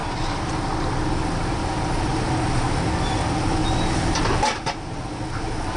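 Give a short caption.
Steady low roar of a gas wok burner, with a few sharp clinks of a metal ladle against pots.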